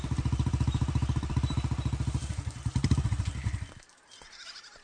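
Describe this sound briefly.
Motorcycle engine running as the bike rides along.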